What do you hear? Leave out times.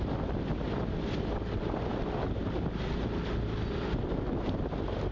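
Wind buffeting the microphone over the steady low hum of a motorboat engine.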